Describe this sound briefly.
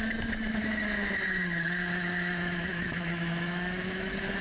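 Two-stroke racing kart engine running at high revs on the straights. Its pitch drops as it slows for corners and climbs back as the throttle opens again, several times over.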